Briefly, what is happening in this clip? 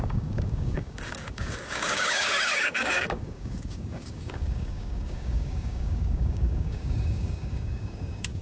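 Wind rumbling on the microphone.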